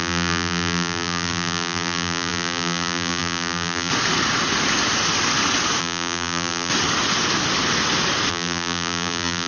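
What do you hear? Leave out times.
Muddy floodwater pouring over a concrete ledge and churning into foam below, a steady rushing hiss of falling water.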